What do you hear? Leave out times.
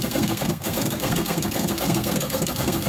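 Radial component insertion machine running, putting LEDs into a circuit board: a fast, steady mechanical clatter of rapid ticks.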